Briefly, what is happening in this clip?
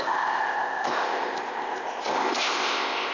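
Tennis rally in a large indoor hall: a series of sudden racket-on-ball strikes, each ringing on in the hall's long echo.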